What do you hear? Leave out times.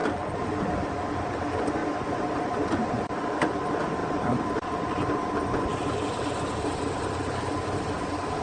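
Drill press running with a Forstner bit boring into a block of wood: a steady motor hum over a rough cutting noise.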